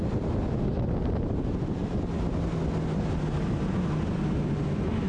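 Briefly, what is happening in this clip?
Motorcycle engine at speed on a race track, under heavy wind noise on the microphone.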